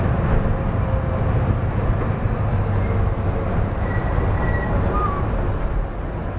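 Vehicle driving across a steel-decked suspension bridge: a steady low rumble that starts to fade near the end, with a few faint high chirps about halfway through.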